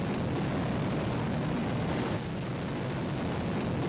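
Soyuz rocket's engines at lift-off: a loud, steady rumble of noise.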